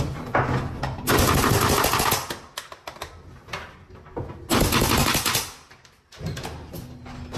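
Two bursts of rapid mechanical clatter, a fast run of sharp clicks lasting about a second each, one about a second in and the other about five seconds in.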